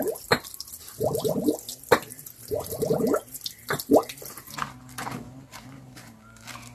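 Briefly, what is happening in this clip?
Water from a hose trickling into a plastic basin.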